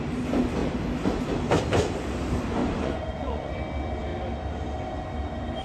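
Subway train rumbling through a station, with two clanks about one and a half seconds in and a steady whine from about two and a half seconds in.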